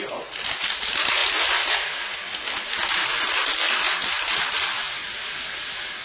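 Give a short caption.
A plastic bag crinkling in the hands, with loud rushing sniffs and breaths drawn in and out of it, in irregular bursts: mock glue-sniffing.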